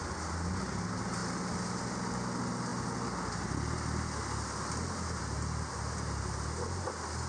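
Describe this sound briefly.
Rushing creek water and the engine of a Toyota Land Cruiser 40-series pickup working as it crawls through the rocky stream bed, the engine note holding and shifting under load.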